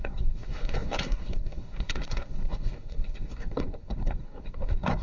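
Wooden oars knocking and scraping against the dinghy's hard hull and deck as they are slid out from their storage under the side deck: several sharp, separate knocks, with a steady low rumble underneath.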